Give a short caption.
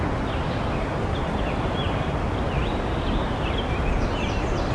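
Forest ambience: small birds chirping and calling over a steady background hiss.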